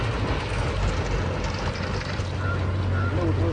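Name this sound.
water pump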